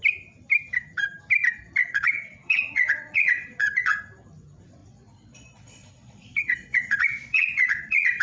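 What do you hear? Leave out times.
Yellow-vented bulbul (trucuk) singing long phrases of rapid, bubbling chirps, repeated with short pauses in between.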